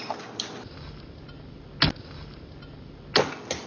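Low room tone with a single sharp click about halfway through and a few soft knocks near the end.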